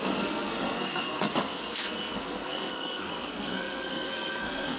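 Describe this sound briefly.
Running sound of a Keio 7000 series motor car (DeHa 7052) with field-chopper control, heard inside the car. The traction motor whine climbs steadily in pitch as the train gathers speed. Rail-joint clicks come and go.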